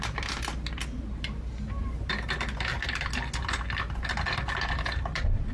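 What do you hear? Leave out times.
Ice cubes clinking and rattling in a tall glass of water as a powdered drink is stirred in with a straw.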